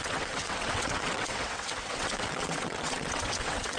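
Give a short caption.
Steady rain falling.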